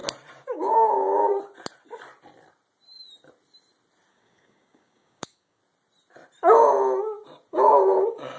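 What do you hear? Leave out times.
Beagle howling with excitement at the sight of the leash.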